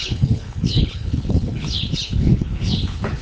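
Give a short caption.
Many small birds chirping and tweeting continuously.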